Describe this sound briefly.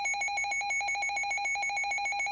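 NOAA weather radio's alert alarm going off for a flash flood warning: a loud, steady, rapidly pulsing beep at two fixed pitches.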